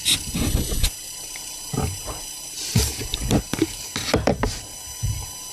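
Scattered sharp clicks and knocks with short bursts of low rumble: equipment being handled close to the microphone, with a cluster of clicks in the second half.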